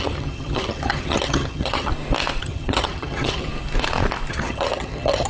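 Close-miked crunching as frozen passion fruit ice with its seeds is chewed, mixed with a metal spoon scraping and chipping the frozen pulp in the tray. Irregular sharp crunches and clicks, several a second.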